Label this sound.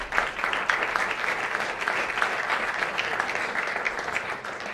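audience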